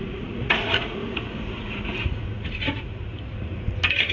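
Metal gas-stove parts clinking and clattering as they are handled: a few irregular clicks about a second in, another near the middle, and a quick cluster of clinks near the end, over a steady low hum.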